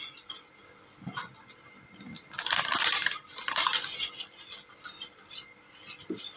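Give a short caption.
Sachets of agar-agar and Nutrijell jelly powder being torn open and handled, the packets crinkling in several short bursts.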